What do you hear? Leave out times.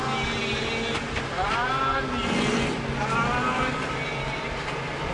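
Eerie horror-film score: a low steady drone under noise.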